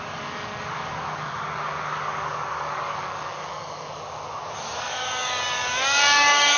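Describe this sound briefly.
Electric motor and propeller of a homemade foam RC plane whining in flight.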